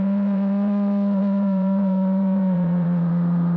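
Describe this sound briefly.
Formula 4 race car's engine, heard onboard, running hard at fairly steady revs that rise and fall gently as it laps.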